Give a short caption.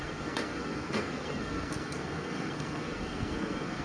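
Hands handling the plastic panels and packing tape of a new HP Neverstop laser printer: a few sharp clicks and taps.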